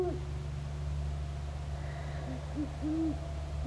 Soundscapes > Nature
Owls strong multiple 08/04/2023
Sound of owls next door
great-horn-owls, owls, birds, night